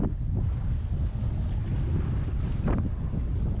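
Strong wind buffeting the microphone over choppy sea, with waves splashing around the boat's hull; a couple of brief sharper sounds break through, about a third of a second in and just before the three-second mark.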